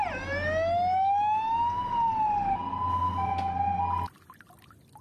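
Fire engine siren changing patterns: quick up-and-down sweeps, then one slow rising and falling wail, then a high–low two-tone alternation that cuts off suddenly a little past three and a half seconds in.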